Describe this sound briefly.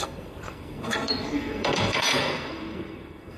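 Scattered clicks and light knocks of hands and tools handling the engine's ignition parts and plastic covers.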